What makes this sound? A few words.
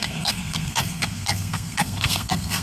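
horse hooves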